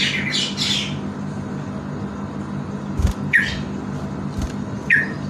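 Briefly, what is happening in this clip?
Trucukan (yellow-vented bulbul) singing.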